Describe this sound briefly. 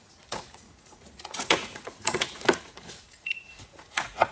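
Hand tools clinking and clicking against metal in irregular knocks and rattles.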